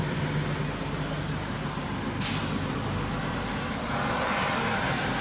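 Street traffic with a sudden sharp hiss of released air about two seconds in, typical of a heavy vehicle's air brakes, then a rising rush of noise near the end.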